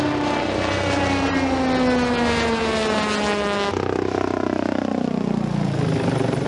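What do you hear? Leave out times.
Sikorsky S-97 Raider compound helicopter (coaxial rotors and a tail pusher propeller) flying past at high speed with the propeller engaged, its whine falling steadily in pitch as it passes.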